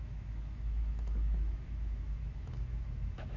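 Two computer mouse clicks about a second and a half apart, over a steady low rumble of background noise.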